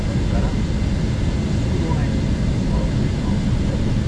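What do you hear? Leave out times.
Steady cockpit noise of a Gulfstream G650 business jet in flight: a constant low rush of airflow over the flight deck with the engines' drone beneath, and faint voices mixed in.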